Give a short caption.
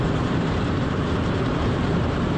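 Cat 140M3 motor grader working, its blade with bit boards and triangle teeth scraping and shattering ice on the road: a loud, steady grinding and rattling over the diesel engine.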